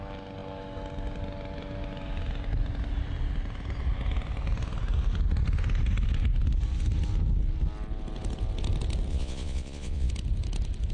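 Three-cylinder four-stroke 150cc KOLM IL150 engine of a large model Spitfire running steadily at low throttle on landing approach. It grows louder as the plane comes close, with a heavy low rumble toward the middle.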